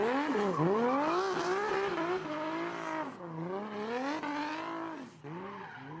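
BMW E46 drift car's engine revving hard, its pitch swinging up and down over and over, while the spinning rear tyres squeal and smoke in a drift.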